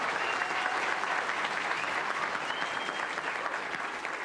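Audience applauding, dense and steady, easing off slightly near the end.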